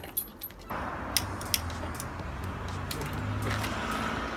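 Propane roofing torch (a felt-roofing burner) hissing steadily once the gas is opened about a second in, with a few sharp clicks over it. A louder burst of flame noise comes right at the end.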